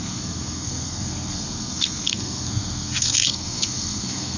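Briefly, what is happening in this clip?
Metal coin pendants clicking and scraping lightly against each other as they are shifted in the hand.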